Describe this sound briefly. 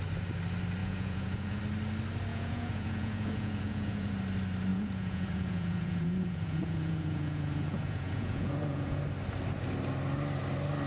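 Lifted 2003 Jeep TJ's engine revving hard as it speeds across a dirt field.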